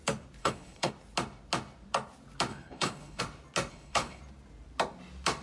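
Hammer driving nails into the timber of a wooden step, struck in a steady rhythm of about two and a half blows a second.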